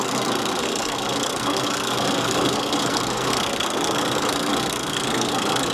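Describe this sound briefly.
Comacchio MC 12 crawler drill rig running and driving a self-drilling hollow bar into a shotcrete wall with its drill head: a dense, steady mechanical clatter, with a high whine over the first part.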